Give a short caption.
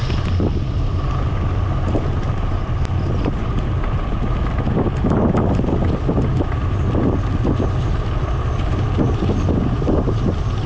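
Wind buffeting the microphone of a camera on a moving bicycle.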